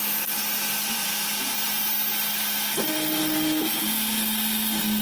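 Prusa i3 MK2 3D printer printing: its stepper motors hum in steady tones that switch on and off and jump in pitch as the print head changes moves. A steady whir runs underneath.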